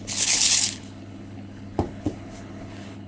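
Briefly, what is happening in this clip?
Plastic food packaging being torn open and crinkled.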